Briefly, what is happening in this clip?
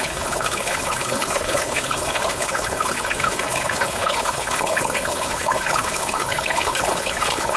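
River water flowing steadily, with a continuous babbling trickle.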